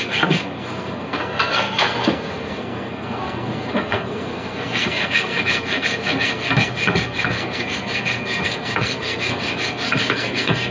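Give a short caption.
Hand hacksaw drawn back and forth through a very hard, porous block, a steady rasping scrape that rises with each stroke.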